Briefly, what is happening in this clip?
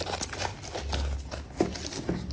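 Thin polyethylene plastic sleeve crinkling and crackling in irregular bursts as it is pulled off a drawing tablet by hand.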